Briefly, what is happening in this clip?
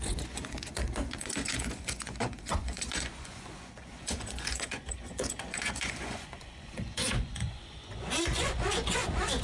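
Keys jangling on a key ring hanging from the ignition switch, with irregular sharp clicks and rustles of hands working the cockpit controls.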